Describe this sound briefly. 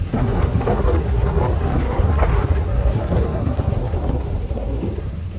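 A long roll of thunder with rain.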